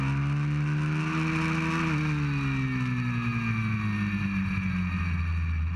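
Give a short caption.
190cc pit bike's single-cylinder four-stroke engine heard onboard at racing pace. Its pitch climbs under acceleration, drops sharply at gear changes and falls away when it slows for the corners, several times over, with wind rushing over the microphone.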